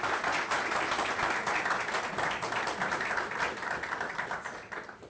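Audience applauding: many hands clapping densely, dying away near the end.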